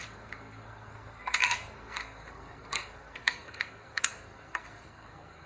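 Coins and LEGO plastic being handled: a run of sharp clicks and clinks, a quick cluster about one and a half seconds in, then single clicks every half second or so until about five seconds in.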